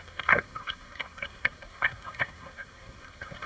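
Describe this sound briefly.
Kayak paddling on calm water: irregular small splashes and drips as the paddle blades dip in and out.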